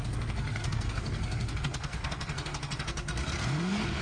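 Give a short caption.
Boat engine with a Mercury sterndrive running steadily on its trailer, cooled by a garden hose, with water spraying out around the drive.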